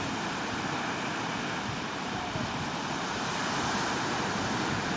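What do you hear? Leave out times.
Ocean surf washing steadily, with wind rumbling on the microphone.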